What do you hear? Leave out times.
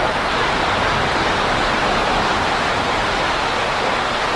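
Steady rushing of a shallow creek flowing over gravel, blended with the constant noise of traffic on the freeway overhead.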